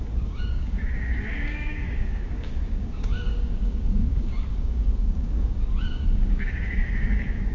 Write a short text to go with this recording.
an owl (strix aluco, female) joins the sheep. unfortunately a plane is crossing. (Sony PCM D50, Primo EM172)